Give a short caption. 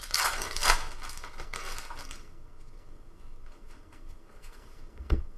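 Trading card packs being torn open and their shiny wrappers crinkled by hand, with the cards rustling as they are handled, in two long spells. Three soft low thumps fall between them.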